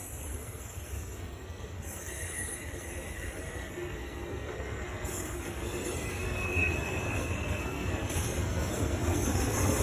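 Norfolk Southern double-stack intermodal freight train rolling past. A steady low rumble of wheels on rail, with thin high wheel squeals coming and going, grows louder toward the end.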